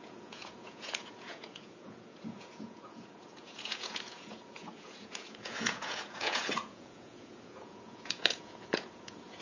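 Paper donut liners and a cardboard box rustling and crinkling as hands lift sugared filled donuts out, in a few short scattered bursts, loudest about five and a half to six and a half seconds in.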